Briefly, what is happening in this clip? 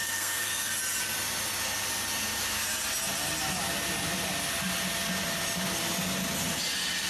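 Steady machine noise with a low hum, as from a chamber vacuum packing machine's pump running, with a clear plastic bag crinkling as it is handled a few times.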